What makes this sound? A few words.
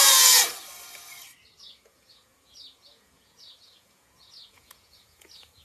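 drone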